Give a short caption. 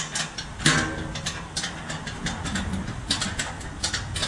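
Metalwork on a stainless steel silencer shell.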